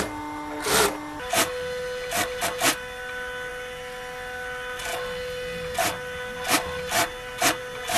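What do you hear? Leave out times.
Industrial sewing machine stitching corduroy in about a dozen short bursts of a few stitches each, stopping and starting as a curved seam is fed through, over a steady hum.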